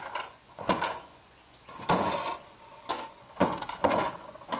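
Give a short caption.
Bolt cutters snipping through steel coat-hanger wire, with cut pieces of wire clinking onto a plywood board and the cutters clattering as they are handled. A string of sharp snaps and clinks at uneven intervals, several with a short metallic ring.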